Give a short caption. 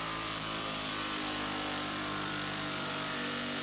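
Modified garden pulling tractor's engine running flat out under load during a pull.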